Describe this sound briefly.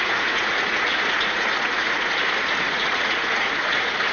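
Concert audience applauding.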